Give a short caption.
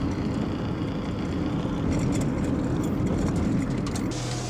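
Car engine hum and road rumble heard from inside a moving car, the engine note shifting in pitch several times.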